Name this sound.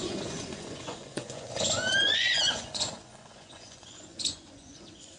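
milk pouring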